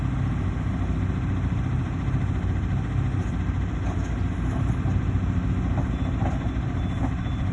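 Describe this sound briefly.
Diesel engine of a Massey Ferguson telehandler running steadily while it handles straw bales.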